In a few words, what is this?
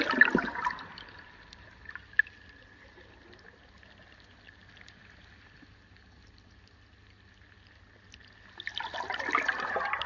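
aquarium water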